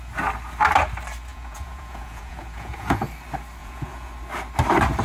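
Plastic push clips popping loose and carpet rubbing as a carpeted trunk side trim panel on a Tesla Model S is pulled free: a few short scrapes and pops, the loudest about a second in.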